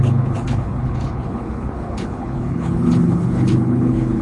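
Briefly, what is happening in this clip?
Pencil strokes scratching on sketchbook paper in short bursts, over a steady low hum.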